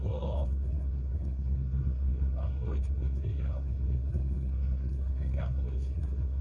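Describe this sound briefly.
Steady low drone of a semi-truck's diesel engine and road noise, heard inside the cab while cruising.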